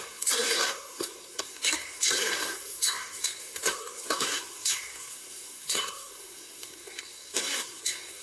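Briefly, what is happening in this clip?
Metal spatula scraping and knocking against a metal pot while cashews and raisins fry in ghee, in quick irregular strokes, the pot ringing after the strikes. A steady sizzle of the hot ghee runs underneath.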